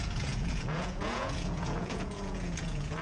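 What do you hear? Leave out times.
Car engines running in a drift pit area: a steady low idle.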